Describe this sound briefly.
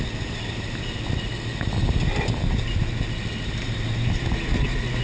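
Off-road 4x4's engine running steadily at low revs as it crawls over a rocky, log-strewn mud track, with scattered knocks as the tyres climb over rocks and logs.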